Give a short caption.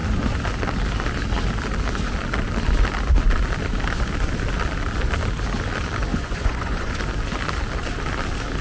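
Steady rain falling on wet paving.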